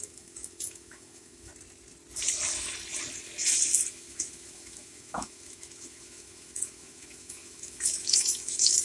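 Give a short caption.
Flour-dredged chicken fillets laid into hot olive oil in a deep pan.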